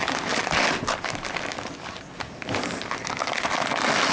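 Wrapping paper crinkling and rustling in irregular bursts as a Siberian husky noses and paws at a wrapped present, louder about a second in and again in the latter half.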